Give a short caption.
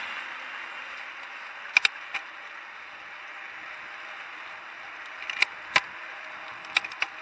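Bicycle ride heard from a handlebar-mounted camera.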